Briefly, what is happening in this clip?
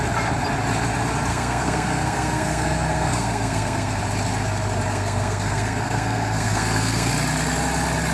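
Crawler bulldozer's diesel engine running as it works, its pitch stepping up and down a few times as the load changes.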